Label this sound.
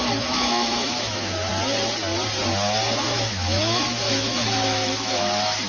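chainsaw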